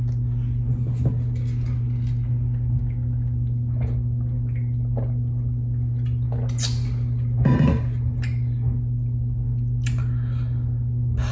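Handling and drinking noises from a large insulated water bottle, with a single short knock about seven and a half seconds in, over a steady low electrical hum.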